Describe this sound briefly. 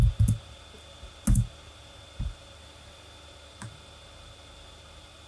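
Typing on a computer keyboard: a quick run of soft key taps.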